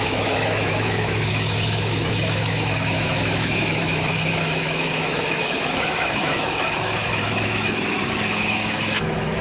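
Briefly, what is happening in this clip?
Leisuwash 360 touchless automatic car wash running: high-pressure water jets hiss against a car over the steady hum of the machine's pump motor.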